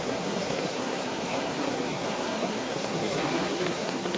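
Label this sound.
cormorant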